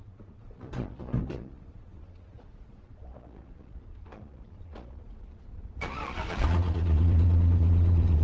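A few knocks as the driver opens the cab door and climbs in, then, about five and a half seconds in, a Chevy Vortec 5.3 V8 fires up on its freshly installed refurbished fuel injectors and keeps running, steady and loud.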